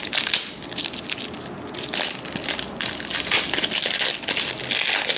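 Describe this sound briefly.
Crinkling and tearing of a trading-card pack wrapper, with cards being handled, in two stretches.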